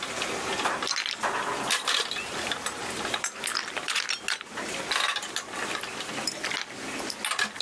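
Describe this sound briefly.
A metal ladle clinks and scrapes against a pot and ceramic bowls while boiled snails are scooped out, and the snail shells clatter into the bowls. There are repeated clinks throughout, and the first one rings on briefly.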